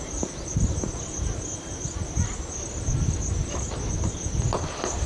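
Insects chirring steadily in a high, pulsing band over a low rumble, with a single sharp crack nearly four and a half seconds in.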